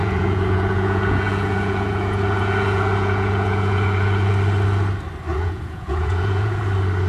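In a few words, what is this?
bulldozer engine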